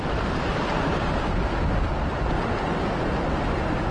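Steady rush of surf breaking on a beach, mixed with wind rumbling on the microphone.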